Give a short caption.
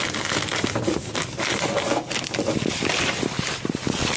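Thin plastic sheeting crinkling and rustling as it is handled, with irregular sharp crackles.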